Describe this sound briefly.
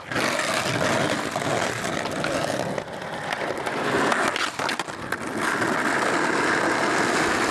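Skateboard wheels rolling over rough asphalt, with several sharp clacks of the board as tricks are popped and landed.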